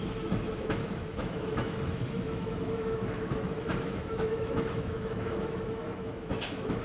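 Passenger train running over a railway bridge: a steady rumble and hum, with irregular clacks of the wheels over rail joints.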